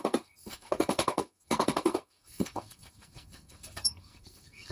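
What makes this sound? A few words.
mallet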